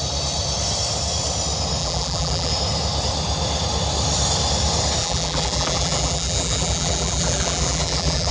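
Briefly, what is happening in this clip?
Diesel-electric locomotives idling: a steady, pulsing low rumble that grows gradually louder, with a thin high hiss above it.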